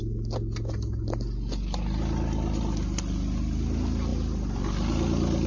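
2008 Mitsubishi Endeavor's 3.8-litre V6 running as the SUV crawls along a dirt trail, its note rising and falling twice with the throttle. Scattered clicks and taps from the ride over the trail, with one sharp knock near the end.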